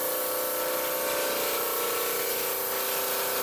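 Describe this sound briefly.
Gravity-feed air spray gun hissing steadily as it sprays a clear finish onto a wooden tabletop, with a steady mechanical hum underneath.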